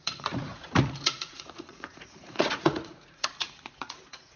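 A wooden drawer is pulled open and dog leashes and harnesses are rummaged through. Metal clips clink and rattle in several short flurries, with a thump about a second in.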